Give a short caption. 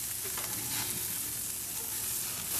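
Striploin steaks sizzling on a hot barbecue grill over open flames, a steady hiss, with a few short clicks as metal tongs lift them.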